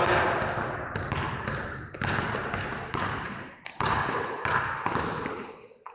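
Sharp knocks or taps at an uneven pace of about one a second, over a hiss that gradually fades away.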